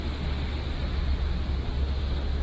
Standing on the embankment, Small village, Sound of the waves
13 October